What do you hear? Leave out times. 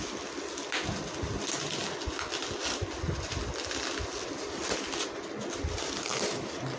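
Plastic bubble wrap rustling and crinkling as hands handle and pull it open, with scattered sharp crackles.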